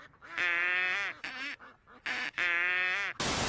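Two long, nasal buzzing tones about a second apart, each held at one pitch and bending at its end, followed by a half-second burst of static-like hiss.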